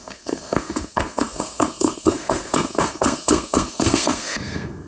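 Large plastic screw valve on an Intex Explorer K2 inflatable kayak's side chamber being unscrewed by hand, clicking about five times a second as the cap turns. About four seconds in a sharp hiss of escaping air cuts in briefly, then air keeps rushing softly out of the opened chamber.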